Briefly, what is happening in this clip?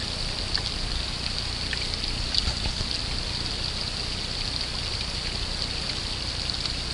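Steady rain falling on a lake's surface: an even hiss of drops with scattered sharper ticks, over a low rumble.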